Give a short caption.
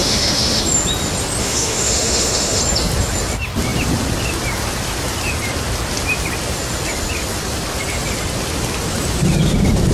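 Steady rain with birds chirping and trilling, and two low rolls of thunder.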